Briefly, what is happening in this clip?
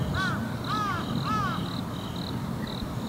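Outdoor ambience after a brief silence: an insect chirps in a steady, fast pulse, and a bird calls in short runs of arched calls, five or six at a time, over a faint low rumble of background noise.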